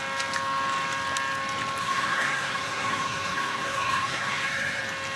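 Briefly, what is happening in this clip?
Wind and water ambience beside a choppy bay, with a steady hum of several held tones underneath, like a distant engine.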